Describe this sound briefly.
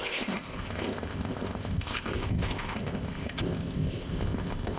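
Wind rumbling on the microphone over a small aluminum boat on open water, with a few scattered light knocks.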